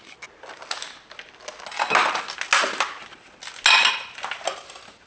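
Crunching, scraping and clinking of debris and crockery among piled plates and glasses, in a run of short irregular bursts. One sharp clack comes a little before four seconds in.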